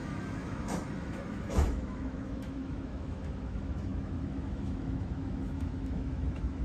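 Doha Metro train interior: a steady low rumble of the train running as it sets off after its doors close, with two sharp knocks about a half and one and a half seconds in, the second the louder.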